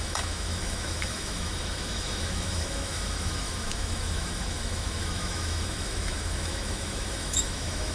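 Steady low outdoor background rumble, like distant traffic, with one sharp click about half a second in.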